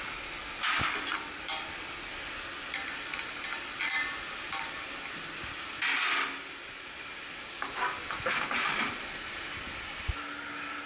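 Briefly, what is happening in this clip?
Metal hand tools clanking and rattling against a galvanized sheet-metal blower housing and blower wheel during a blower motor removal, including a wrench being dropped.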